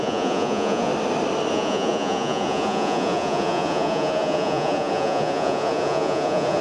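Warsaw Metro train pulling into the station: a loud rumble of wheels with high steady tones and a whine slowly falling in pitch as it slows. Near the end it drops suddenly to a quieter rumble.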